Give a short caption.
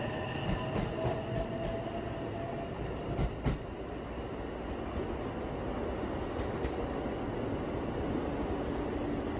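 JR West 227 series 500 'Urara' electric multiple unit pulling out and accelerating past, its motors whining in tones that rise slowly in pitch.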